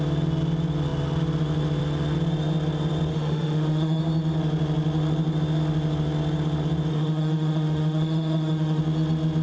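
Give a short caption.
Quadcopter drone's electric motors and propellers humming steadily at one pitch.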